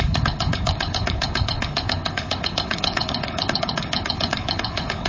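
Wooden drumsticks striking a drum practice pad in steady, even strokes, about seven a second (sixteenth notes at 110 BPM), stopping shortly before the end.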